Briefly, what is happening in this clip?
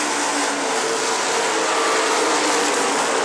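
A pack of pure stock dirt-track race cars running around the oval, several engines droning at once at different pitches.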